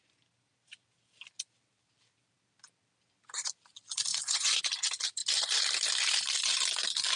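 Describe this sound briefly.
A few faint ticks.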